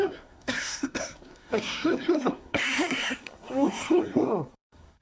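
People coughing and hacking in repeated fits, with strained voiced groans between them, acted as the sounds of plague-stricken sickness.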